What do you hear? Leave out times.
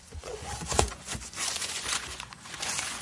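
Crumpled brown packing paper rustling and crinkling as it is pulled out of a cardboard box.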